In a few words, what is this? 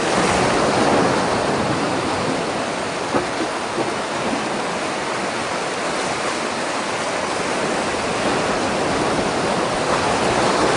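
sea waves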